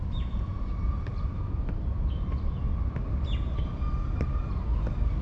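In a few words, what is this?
bird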